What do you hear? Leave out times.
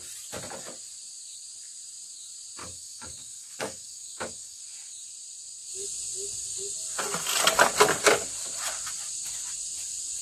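Steady high-pitched chorus of insects, with scattered close rustles, clicks and knocks of handling. The rustling thickens into a louder spell late on.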